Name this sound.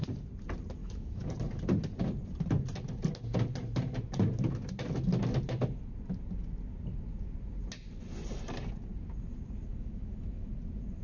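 boat deck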